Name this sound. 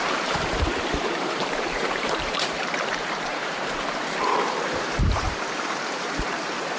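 stream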